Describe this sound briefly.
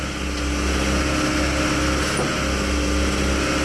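Putzmeister truck-mounted concrete line pump running under load.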